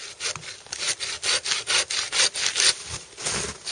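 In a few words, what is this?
bow saw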